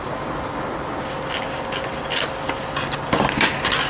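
Scissors snipping through clear plastic film in a few short, crisp cuts. The loudest comes about halfway through, and several quick snips follow near the end.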